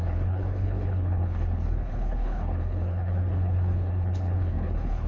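1996 Timberjack 810 forwarder's diesel engine running steadily under the loader's load, heard from inside the cab as a low, even drone.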